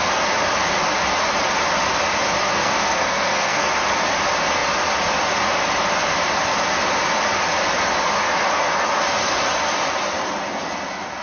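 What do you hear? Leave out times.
Beer-fuelled steam rocket on a motorcycle firing: beer heated to about 250 degrees at 225 PSI flashes to steam and blasts out of the rear nozzle as a loud, steady hiss.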